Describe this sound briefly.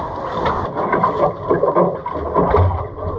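Noise aboard a small fishing boat at sea: water and wind, with scattered knocks and clicks.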